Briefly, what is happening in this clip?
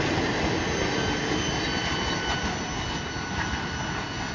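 Freight wagons rolling past on the rails.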